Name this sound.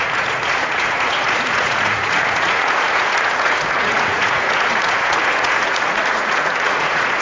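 applause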